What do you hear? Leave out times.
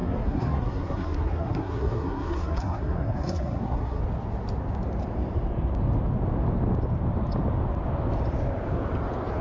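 Wind rumbling steadily on the microphone, with scattered faint clicks and rustles of handling.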